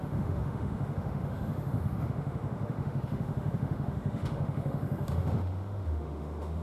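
Low, steady outdoor background rumble that changes abruptly about five and a half seconds in, with no clear single source.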